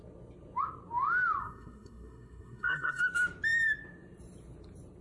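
Cockatiel whistling: a short rising note and an arched rise-and-fall note about half a second in, then a quick run of four short notes followed by a longer, higher note between two and a half and three and a half seconds in.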